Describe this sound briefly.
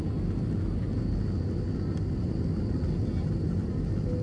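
Jet airliner's engines at takeoff thrust heard from inside the passenger cabin.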